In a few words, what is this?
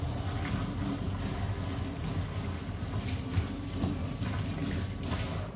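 water tap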